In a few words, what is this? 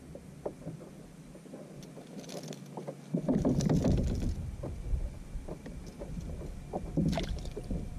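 fish handling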